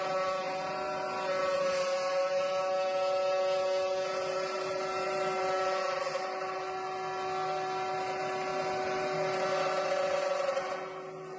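Multi-head 5-axis CNC wood carving machine's router spindles running at high speed and cutting into wood: a steady high-pitched whine over rough cutting noise. The sound dips briefly near the end, then comes back.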